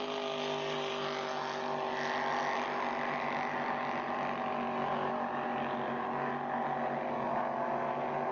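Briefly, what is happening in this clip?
Engines of several racing hydroplanes running flat out, a steady drone of overlapping engine pitches that drift slightly.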